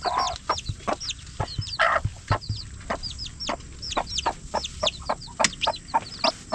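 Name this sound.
chick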